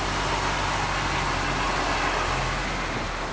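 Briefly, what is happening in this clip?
Lorry's diesel engine running steadily at low revs, heard from inside the cab, as the truck creeps slowly forward.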